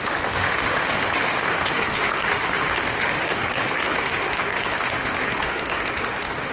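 Audience applauding: dense clapping that starts all at once and begins to die down near the end.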